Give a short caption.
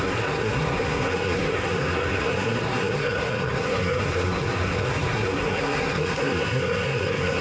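Drilling rig floor machinery running while casing is run.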